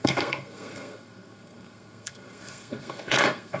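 Small handling sounds of fly tying at the vise: a few light clicks and rustles of fingers and thread. A short, louder rush comes near the end.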